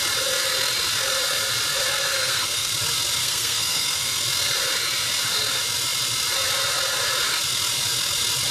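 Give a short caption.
A belt grinder runs steadily while a steel knife blade is ground freehand against the moving belt to form its bevel.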